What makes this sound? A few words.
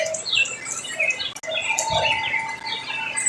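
bird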